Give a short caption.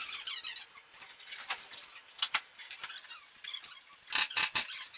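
Small metal fittings clicking and rattling as they are handled on a workbench, with scratchy rustling of a clear plastic parts bag.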